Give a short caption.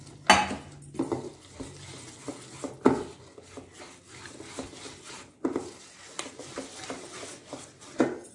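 Wire whisk scraping and clinking against a stainless steel bowl as flour, egg and water are beaten into a batter, with a few louder knocks of the whisk on the bowl.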